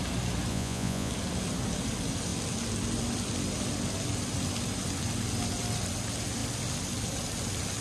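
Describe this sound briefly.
Steady city-street ambience.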